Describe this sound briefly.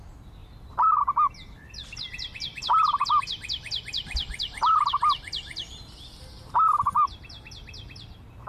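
Zebra dove cooing.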